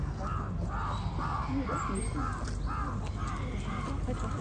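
A crow cawing over and over in a steady series, about two caws a second, stopping shortly before the end.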